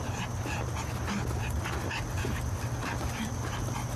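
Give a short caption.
Pug puppy panting in short, irregular puffs, with small clicks, over a steady low hum.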